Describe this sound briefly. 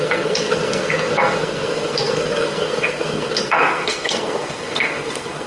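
Plates, bowls and cutlery clinking and knocking as they are washed and stacked into a plastic dish drying rack, a long run of quick sharp clinks.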